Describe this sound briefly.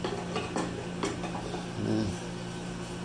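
A few light clicks and knocks as the lid clamps of a pressure pot are tightened with a wooden lever, over a steady low hum.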